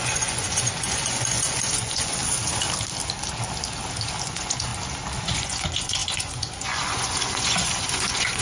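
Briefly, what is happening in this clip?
Beaten egg frying in hot oil in a small saucepan.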